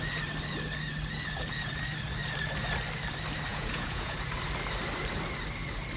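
Calm sea gently lapping and trickling among the stones of the foreshore on a flooding tide, with a steady low hum and a faint, slightly wavering high whistle that fades about halfway through.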